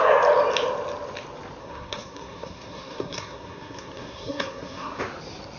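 A loud slurp of spaghetti strands sucked into the mouth, lasting about a second, followed by quieter chewing with a few scattered light clicks.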